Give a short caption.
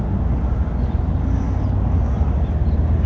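Steady low outdoor rumble of background noise.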